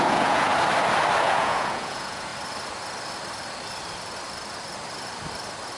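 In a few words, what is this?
insects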